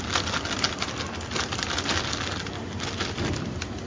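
Thin plastic bag crinkling in the hands as gram flour is shaken out of it into a plastic bowl, a scatter of light irregular crackles.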